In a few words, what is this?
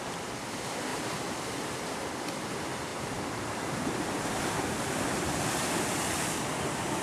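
ocean waves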